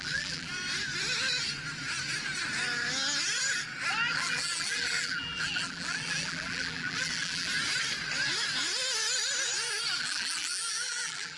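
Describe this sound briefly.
Several 1/8-scale nitro RC buggies racing, their small two-stroke glow engines revving up and down in high-pitched, overlapping whines as they accelerate and brake around the track.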